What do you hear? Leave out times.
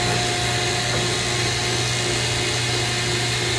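Electric livestock clippers running with a steady buzz, shaving the hair off a heifer's hide to clear a spot for a brand.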